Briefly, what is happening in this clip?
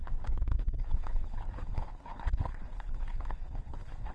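Mountain bike running fast downhill over a gravel trail: a heavy, loud wind buffeting on the microphone, with tyres crunching on loose stones and the bike's frame and chain rattling in many sharp knocks over the bumps.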